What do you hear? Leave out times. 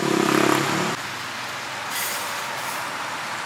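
Steady outdoor street and traffic noise.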